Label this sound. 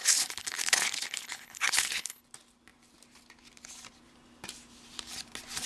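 booster pack wrapper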